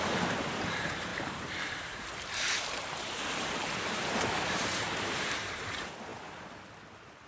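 Ocean surf breaking on a beach, with wind, swelling a few times and fading away over the last two seconds.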